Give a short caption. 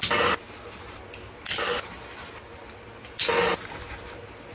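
Makeup brushes being washed in a sink.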